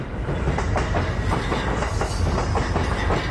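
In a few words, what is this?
train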